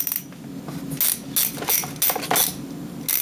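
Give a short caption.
Ratchet of a torque wrench being worked in repeated short bursts of rapid, even clicking, with gaps between bursts.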